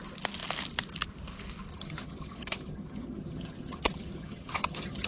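Footsteps pushing through dense undergrowth: scattered sharp cracks and rustles of twigs and plant stems, a handful of them a second or so apart.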